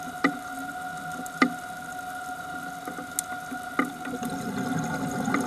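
Underwater sound on a coral reef, picked up through a camera housing: a steady two-tone hum with about six sharp, irregular clicks, and a low rushing that swells near the end.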